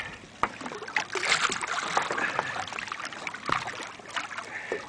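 Water splashing and sloshing against a boat's hull as a hammerhead shark, roped by the tail, thrashes at the surface, with many irregular short splashes.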